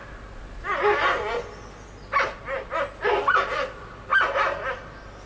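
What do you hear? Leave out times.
Giant pandas calling during mating-season courtship.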